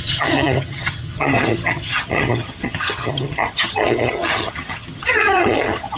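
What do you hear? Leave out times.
Young kelpie puppies whimpering and squeaking: a handful of short, high cries.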